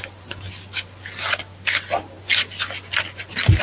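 A deck of tarot cards being handled and shuffled: a run of short, irregular papery snaps and rustles, several a second.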